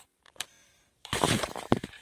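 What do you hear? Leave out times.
Phone microphone handling noise: three spells of rustling and scraping as the phone is turned over and brushed against a shirt, with a few clicks between them.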